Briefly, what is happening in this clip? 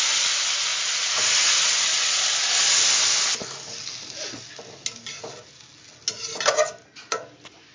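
Small fish with thin-cut potato and eggplant hitting hot oil in a steel wok.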